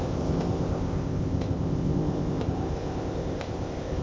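Electric motor and gears of a radio-controlled toy truck running steadily as it hauls an RC excavator on its trailer.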